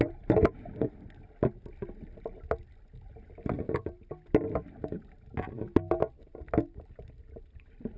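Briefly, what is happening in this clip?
Underwater sound picked up by a camera in a waterproof housing.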